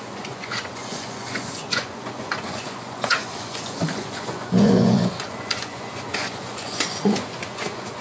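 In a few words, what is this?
dog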